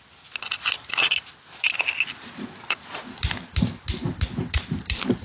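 A heat-treated high-carbon steel striker card struck against a piece of flint to throw sparks. First come a few short rasping scrapes, then from a little past halfway a run of quick sharp strikes, about three a second.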